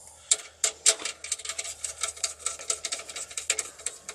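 Quick, uneven clicking and ticking of a hand driver turning the bolt that secures a wiring-harness plug to the car's ECU, with small plastic connector knocks. A faint low steady hum runs underneath.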